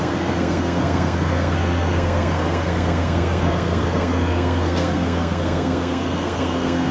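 Steady low mechanical hum with a constant rushing noise over it, as of machinery in a cable-car station. Faint higher tones come and go over the hum.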